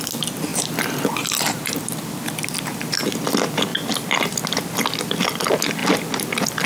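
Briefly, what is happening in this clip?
Close-up mouth sounds of chewing soft, sticky nama habutae rice cake topped with walnut pieces: a dense, steady run of short clicks and smacks.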